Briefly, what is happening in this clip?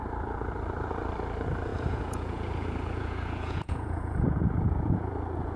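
Eurocopter EC135 P2+ twin-turbine helicopter flying low and descending: steady rotor and turbine noise.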